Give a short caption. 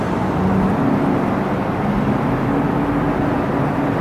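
Steady low engine drone with slowly wavering pitch.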